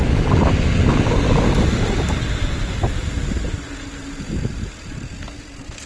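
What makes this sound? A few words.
wind noise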